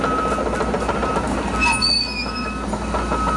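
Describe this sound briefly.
Volvo crawler excavator's diesel engine running and working, with its travel alarm beeping steadily.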